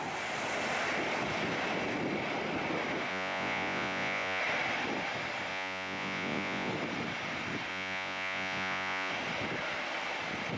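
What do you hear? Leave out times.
Airbus A320's CFM56 turbofan engines running at low thrust as the airliner taxis, a steady jet noise with a constant high whine.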